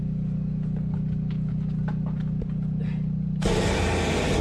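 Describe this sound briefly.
Drain jetter's engine running steadily.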